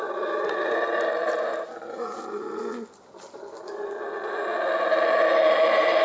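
Howler monkeys howling: long, deep, rasping calls that dip briefly a little past halfway, then swell again, loudest near the end.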